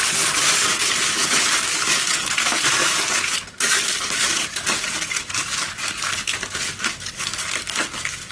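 Aluminium foil crinkling as it is crumpled and pressed by hand around a raw pig's ear, with a brief break about three and a half seconds in.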